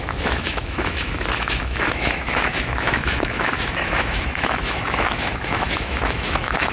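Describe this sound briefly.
Footsteps crunching on a crushed-gravel trail at a steady walking pace, over a low, steady rumble.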